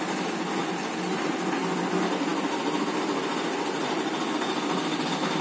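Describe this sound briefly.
Large-format roll vinyl laminating machine running, its motor-driven rollers drawing printed vinyl through under laminating film: a steady mechanical hum with a hiss, no separate knocks.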